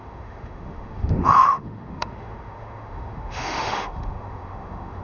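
A person breathing hard right at the microphone: four heavy exhales about two seconds apart, the second the loudest, over wind rumble on the mic, with one sharp click in the middle.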